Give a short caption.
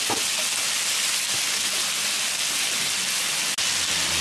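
Chopped leeks frying in hot oil in a nonstick frying pan: a steady sizzle that starts suddenly as they go into the pan.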